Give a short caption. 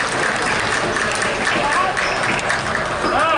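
Gym noise of a basketball game: voices calling and shouting over a ball being dribbled on the hardwood court.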